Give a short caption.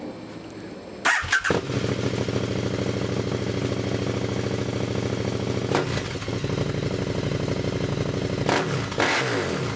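KTM 1290 Super Duke R's 1301 cc V-twin.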